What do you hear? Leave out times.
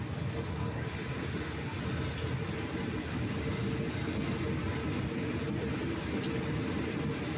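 Passenger train pulling out of a station, heard from on board: wheels running on the rails with a steady rumble that grows gradually louder as it gathers speed.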